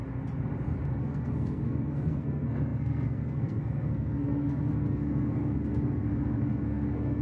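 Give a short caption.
Cabin noise of the Resort Asunaro HB-E300 series hybrid railcar running at speed: a steady rumble of wheels on track.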